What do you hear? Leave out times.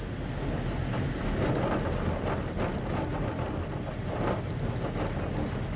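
Safari vehicle on the move, heard from inside the cabin: steady engine and road noise.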